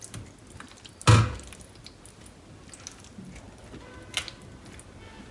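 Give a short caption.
Hands moving and pressing marinated chicken and potato pieces on a metal baking tray: faint wet squelching with small clicks as pieces shift on the tray.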